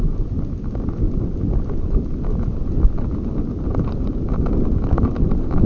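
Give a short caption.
Mountain bike rolling fast over a bumpy dirt trail, heard from a helmet-mounted camera: a steady low rumble from tyres and wind, broken by frequent short clicks and rattles as the bike and camera bounce.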